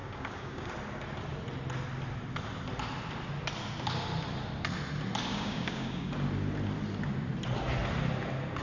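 Table tennis ball clicking off rubber bats and the table during rallies, in a quick, uneven series of sharp ticks.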